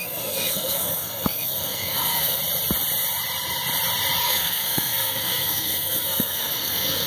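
Loaded iron-ore freight wagons rolling along the rails: a steady hiss of wheels on steel, with about four sharp clicks spread through it.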